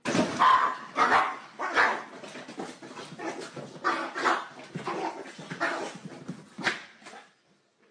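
Small dog barking repeatedly, loudest at the start and stopping near the end.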